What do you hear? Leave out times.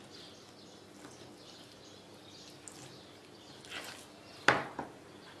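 Kitchen knife working through raw ribs on a wooden cutting board, with a few sharp knocks of knife and bone against the board.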